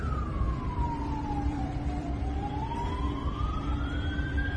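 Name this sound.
siren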